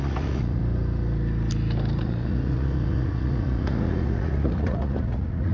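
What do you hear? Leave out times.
Quad (ATV) engine running at low speed, its pitch rising and falling with the throttle, with scraping and rustling from brush against the machine and scattered knocks.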